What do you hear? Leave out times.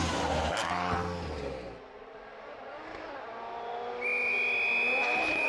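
Hyundai i20 N Rally1 Hybrid rally car's engine driven hard on a gravel stage, revving up and falling back through gear changes.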